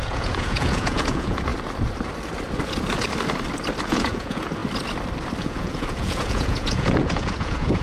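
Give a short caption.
Dirt bike riding along a rough dirt singletrack, its engine running under heavy wind buffeting on the microphone, with small knocks and rattles from the bike over the ground.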